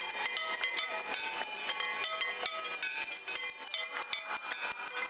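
Many temple bells ringing at once: overlapping metallic strikes at many different pitches, each leaving a ringing tone, in a continuous clanging din.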